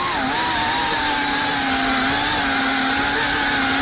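FPV drone's electric motors and propellers whining loudly, the pitch wavering up and down with quick throttle changes at first, then holding nearly steady.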